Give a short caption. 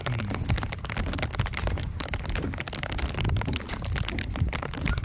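Heavy fishing reel clicking quickly and irregularly as a hooked fish is fought on a surf rod, over a steady low rumble of wind on the microphone.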